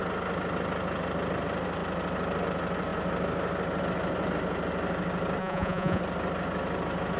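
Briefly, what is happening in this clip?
Off-road 4x4 engines running at low, crawling revs over rocks.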